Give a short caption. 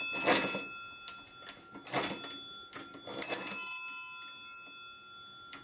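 Ringer of a c.1907 Montgomery Ward Diamond Bridging hand-crank telephone.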